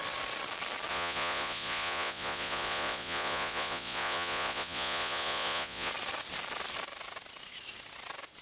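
Angle grinder grinding rusted steel with an abrasive disc: a harsh grinding noise over a steady motor whine, dipping briefly now and then as the disc eases off the metal. The sound drops sharply to a much quieter level about six and a half seconds in.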